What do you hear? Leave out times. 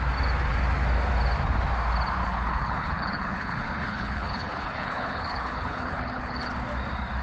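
Wind noise on a head-mounted action camera's microphone while riding, over a steady rolling hiss.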